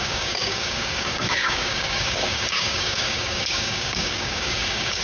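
Meat and chopped onion, bell pepper and celery frying in a pan with a steady sizzle, while a utensil stirs them and scrapes and taps against the pan about once a second.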